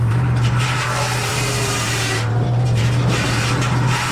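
Large circular sawmill blade cutting lengthwise through a log: a loud, continuous hissing saw noise that eases off briefly a few times, over the steady low hum of the engine driving the mill.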